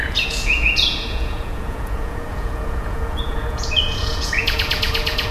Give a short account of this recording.
handheld Zoom H1, 10pm in april 2014, next to u-bahn-station heinrich-heine-straße, warm weather with light drizzle